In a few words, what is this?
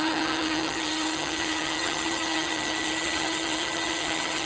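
shop vac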